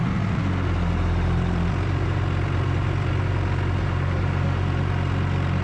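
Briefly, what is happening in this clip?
Compact loader tractor's engine running steadily while the tractor drives.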